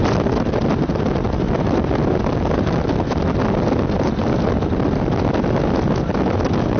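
Wind buffeting the microphone through an open side window of a moving minibus, over the vehicle's steady road and engine noise.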